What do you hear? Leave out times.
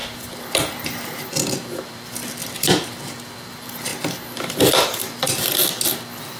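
Irregular clicks and taps of small metal parts and an Allen key being handled against a paintball marker's frame, scattered through with several sharper knocks, over a faint steady hum.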